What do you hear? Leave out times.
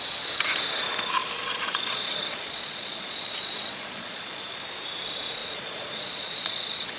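Crickets trilling steadily in the grass, a continuous high chirring, with scattered soft clicks and rustles.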